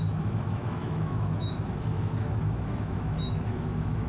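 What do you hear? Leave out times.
Steady low rumble of city traffic.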